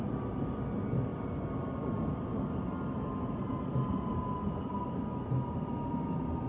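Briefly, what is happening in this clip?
Toyo IGBT-VVVF inverter and traction motors of a JR West 227 series 500 train whining over wheel and rail noise, the tones falling slowly in pitch as the train brakes for a station stop.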